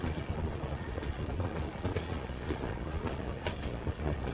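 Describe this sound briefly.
Express passenger train running at speed: a steady rumble and rattle with the wheels clicking over rail joints.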